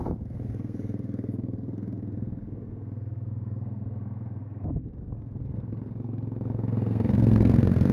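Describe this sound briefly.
Tillotson 212cc single-cylinder four-stroke go-kart engine running through a 3-foot straight-pipe header with no muffler as the kart is driven around.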